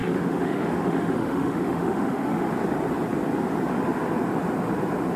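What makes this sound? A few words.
ambience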